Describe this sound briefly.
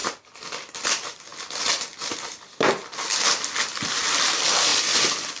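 Plastic mailer bag being cut with a utility knife and torn open, and the bubble-wrapped contents pulled out.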